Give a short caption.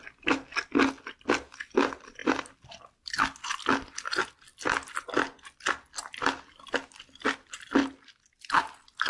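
Close-miked chewing of raw seafood: a steady run of wet crunches and mouth clicks.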